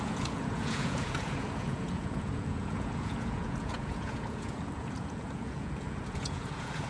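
Wind rumbling on the microphone over lapping lake water, with a few faint splashes as a person moves in the water.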